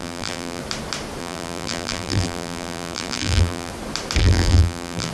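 Small plastic buttons on a handheld wireless camera remote clicking repeatedly at an irregular pace, with a few soft handling thumps.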